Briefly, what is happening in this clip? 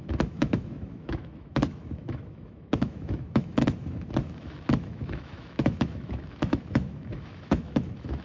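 Aerial fireworks display.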